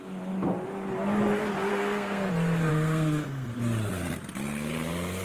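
Land Rover Discovery's engine revving as it drives through slushy mud: the pitch climbs from about half a second in and holds high, dips sharply about four seconds in, then picks up again. A rushing hiss sits over the loudest revs in the middle.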